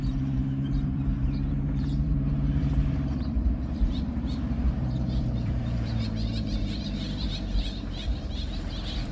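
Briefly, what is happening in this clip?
A steady low motor hum whose pitch drifts slowly up and down.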